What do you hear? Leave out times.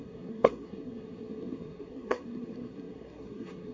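Whole eggplant having holes poked in its skin by gloved hands: a few sharp clicks spaced irregularly.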